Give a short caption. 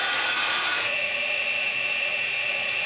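Bench grinder running steadily as its wheel grinds the teeth of a steel sawmill bandsaw blade.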